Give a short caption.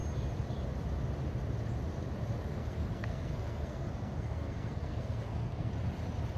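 Steady low rumble of road traffic and engine noise.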